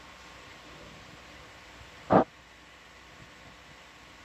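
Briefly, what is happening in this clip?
Steady low hiss with faint humming tones, the background of an open control-room intercom feed, broken by a few sharp clicks.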